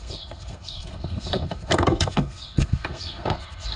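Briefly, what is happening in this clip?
Screwdriver backing a screw out of a 2006 Nissan X-Trail's plastic lower dashboard trim panel: scattered small clicks and plastic knocks.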